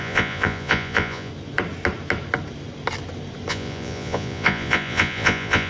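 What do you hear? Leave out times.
Knife slicing mushrooms on a plastic chopping board.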